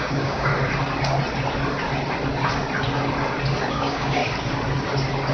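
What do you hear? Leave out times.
Steady rush of water running from a tap, with a few sharp knocks and clicks from handling the fish and tools on the cutting board.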